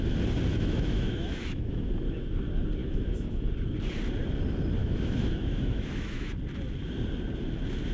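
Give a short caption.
Rushing air of a paraglider in flight buffeting the camera microphone: a loud, steady low rumble.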